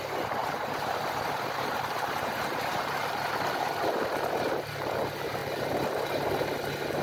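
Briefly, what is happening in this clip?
Motorcycle engine running steadily while riding, with wind rushing over the microphone.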